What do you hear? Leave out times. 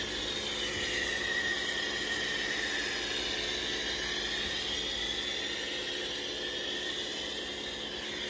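Electric pressure washer running over the steady hum of its pump.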